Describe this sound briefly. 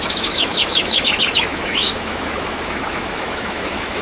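A small songbird singing faintly.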